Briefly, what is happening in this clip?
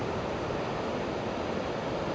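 Ocean surf breaking steadily on a beach, with some wind on the microphone.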